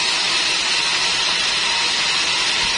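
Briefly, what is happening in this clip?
Band sawmill running steadily, its vertical band saw blade cutting lengthwise through a teak log. There is an even, high-pitched hiss of the cut over the hum of the machine, with no pauses.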